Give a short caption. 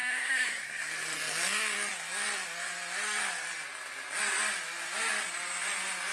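Small nitro (glow-fuel) engine of a radio-controlled car running and revving up and down as the throttle is worked and the car drives away.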